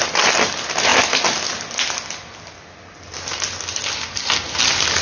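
Deflated foil (mylar) balloon crinkling as it is unfolded and handled, in irregular rustles with a brief pause about halfway through.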